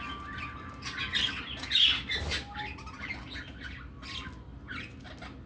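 Budgerigars chirping and chattering, with short whistled notes and a loud squawk about one and a half seconds in.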